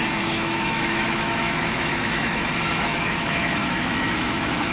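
Helicopter engines and rotor running steadily, heard loud from inside the cabin, with a steady high whine above the low drone.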